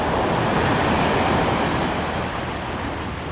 Tamsui District, New Taipei City - Sound of the waves
On the beach, Sound of the waves
Zoom H2n MS+XY
New Taipei City, Taiwan, 5 January 2017